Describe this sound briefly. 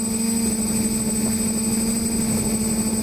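TBS Discovery quadcopter's brushless motors and propellers buzzing at a steady pitch while it hovers and drifts low, heard from the camera on board, with a thin high whine over it.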